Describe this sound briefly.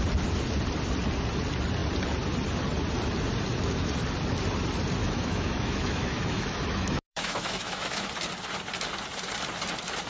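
Heavy rain pouring.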